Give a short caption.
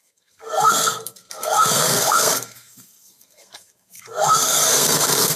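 Sewing machine stitching a seam in three short runs, each starting with a rising whine as it gets up to speed.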